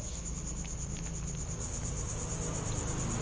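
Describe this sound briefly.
Crickets trilling steadily at one high pitch over a low rumble, with a few faint ticks now and then.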